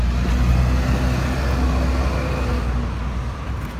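A motor vehicle's engine running nearby with a steady low drone. It swells up at the start and fades away about three seconds in.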